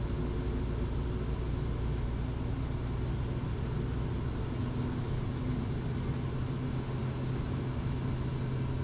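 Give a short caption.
Scania truck's diesel engine running steadily under way, with road noise, heard from inside the cab.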